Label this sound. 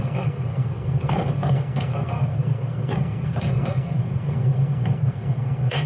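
fork on pot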